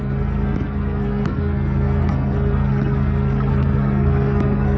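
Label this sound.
basketball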